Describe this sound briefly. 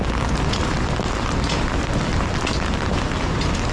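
Steady rain, with many sharp drop hits close by scattered through it and a few louder single ones, over a low continuous rumble.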